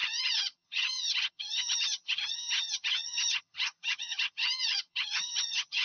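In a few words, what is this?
pied triller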